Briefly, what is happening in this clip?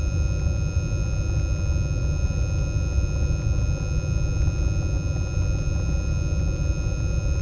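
A steady, loud drone: a dense low rumble with a cluster of steady high-pitched sine-like tones held over it, unchanging throughout.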